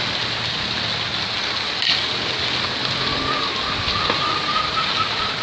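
A single sharp snip of hand pruning shears cutting a bonsai branch, about two seconds in, over a faint steady background; a faint thin steady tone comes in about halfway.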